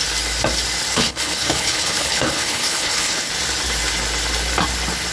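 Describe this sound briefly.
Chicken, onion and tomato frying in olive oil in a stainless steel pot with a steady sizzle, while a wooden spoon stirs them and knocks against the pot in irregular clicks.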